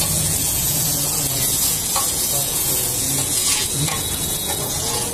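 Food frying on a hot flat griddle: a steady sizzle, with a few faint clicks.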